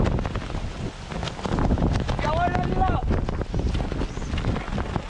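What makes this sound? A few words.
wind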